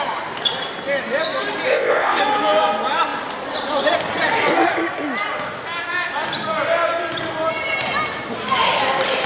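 A basketball bouncing on a gym floor during live play, amid many overlapping voices of players and spectators shouting and calling.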